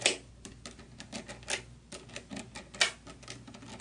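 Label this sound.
magnetic balls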